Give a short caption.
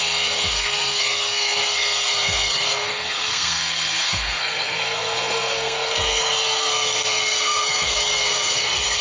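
Electric angle grinder grinding the inside of a Mahindra Bolero pickup's cast-iron brake drum: a steady motor whine under harsh grinding.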